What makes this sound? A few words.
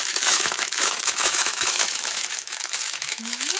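plastic packet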